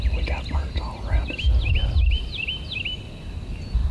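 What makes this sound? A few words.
turkey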